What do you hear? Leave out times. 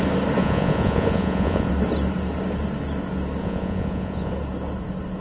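MAN 2000 diesel-hydraulic railcar passing.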